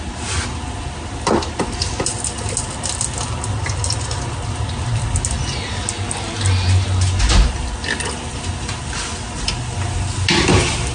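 Pan juices from a tray of oven-baked chicken being poured off into a bowl, with a sharp clank about a second in and more clattering of the pan and tongs near the end.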